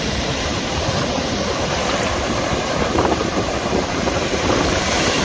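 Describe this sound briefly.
Steady rushing wash of ocean surf, with wind rumbling on the microphone.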